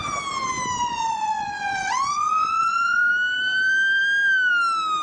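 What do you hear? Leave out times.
Fire engine's siren sounding a rising and falling wail.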